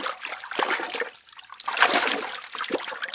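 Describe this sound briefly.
Water trickling and splashing in small, uneven spurts.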